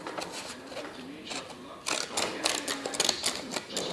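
Child's decorative-edge craft scissors cutting paper: a quick run of crisp snips and paper crinkles starting about two seconds in.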